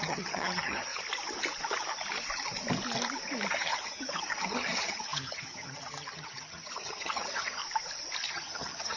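Kayak paddling on calm water: paddle blades dipping, with light, irregular splashes and drips. A steady high-pitched whine runs underneath.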